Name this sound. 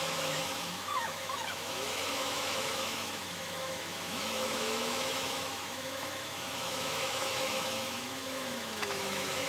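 machine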